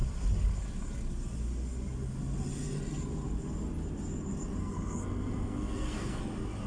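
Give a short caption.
Steady low rumble of tyres and engine from inside a moving car.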